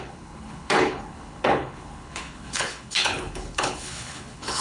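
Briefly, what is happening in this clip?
Cutter head of a sliding paper trimmer scraping along its rail as it cuts notebook cover card, in several strokes.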